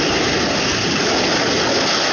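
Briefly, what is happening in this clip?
Fighter jets in flight: a steady rushing engine noise, with a faint high whine riding over it.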